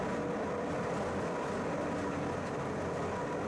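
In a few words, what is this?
rack railway train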